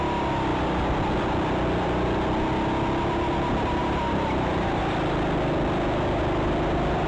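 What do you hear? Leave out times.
Go-kart engine running at speed, heard from on board the kart, its pitch rising and falling gently as the kart goes through the turns; loud and steady throughout.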